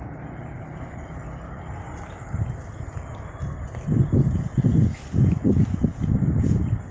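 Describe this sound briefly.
Steady outdoor background noise.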